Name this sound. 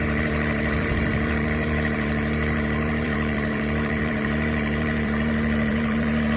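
car engine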